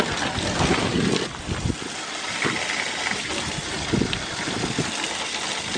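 Garden hose pouring a steady stream of water onto a plastic tarp lining a pickup truck bed, splashing as the makeshift pool slowly fills. Gusts of wind on the microphone come and go.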